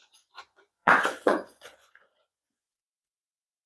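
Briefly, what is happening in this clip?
A fabric backpack being handled and turned over: short rustles and scrapes of the material in scattered bursts, with pauses between.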